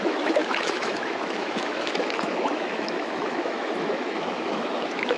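Shallow river water running and babbling over rocks, with small splashes and drips as a plastic bag is dipped into the water and lifted out.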